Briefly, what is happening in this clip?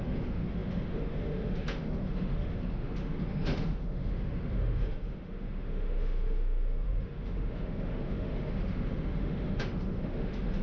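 Volvo B7R bus with a Volgren Optimus body driving along, its diesel engine rumbling steadily through the ZF EcoLife automatic gearbox. Its pitch drifts a little now and then, and a few sharp clicks or rattles come at scattered moments.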